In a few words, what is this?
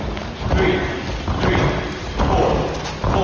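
voice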